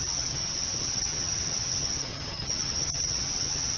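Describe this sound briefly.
Night insects in the woods, a steady high-pitched trill.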